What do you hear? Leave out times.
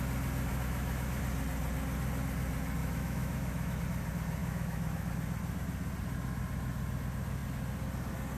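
A classic car's engine idling steadily.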